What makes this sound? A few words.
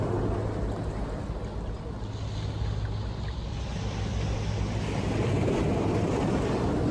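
surf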